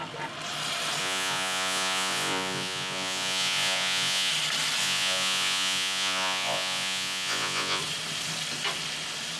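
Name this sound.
frying meat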